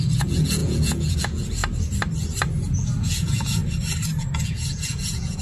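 Bolo knife blade scraping a thin bamboo rod in quick repeated strokes, about three a second at first and then faster, shaving it down because it is still too tight to fit into the bamboo barrel.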